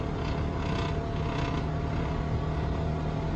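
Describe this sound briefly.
Jeep Wrangler driving along a dirt track: steady engine drone and tyre noise heard from inside the cab.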